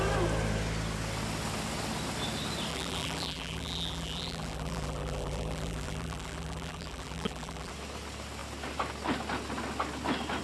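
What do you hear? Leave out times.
Steady tractor engine drone, the remote-control toy tractor's simulated engine sound.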